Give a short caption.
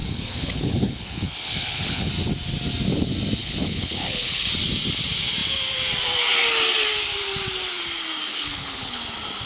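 Zipline trolley running along the cable.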